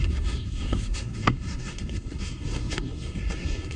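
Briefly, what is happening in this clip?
Light handling noise, faint scrapes and a few soft clicks, as an inflatable air wedge is worked down beside an electric dirt bike's battery, over a steady low rumble.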